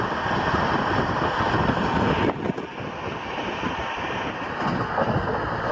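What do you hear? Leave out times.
Running noise heard from aboard an express passenger train: a steady rumble and rush of wheels on the track.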